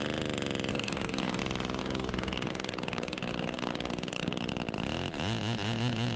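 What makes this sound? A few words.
model engine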